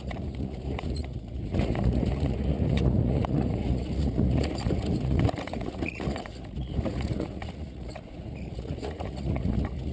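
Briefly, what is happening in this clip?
Downhill mountain bike descending a rough dirt and stone track at speed: tyres rolling and skidding over the dirt and the bike rattling over bumps, with wind rumble on the microphone that swells and dips with speed.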